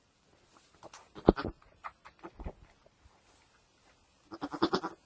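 A nanny goat tending her newborn kid, with a short run of quick, low calls about four and a half seconds in. Scattered rustles and knocks in the straw, including a sharp knock at about a second and a half.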